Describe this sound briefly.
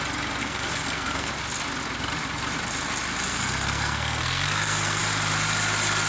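Diesel engines of a rice combine harvester and tractor running steadily.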